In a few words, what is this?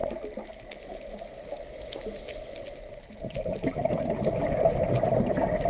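scuba bubbles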